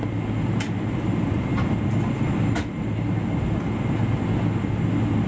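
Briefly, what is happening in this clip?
Steady cabin drone of a Boeing 777-200LR taxiing, with its General Electric GE90-115B engine running at low power: a constant deep hum and a thin high whine over the rumble of the rolling aircraft.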